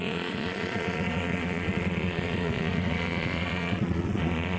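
Honda GL and Honda Tiger drag-race motorcycle engines revving at the start line, held at high revs with the pitch sliding up and then wavering.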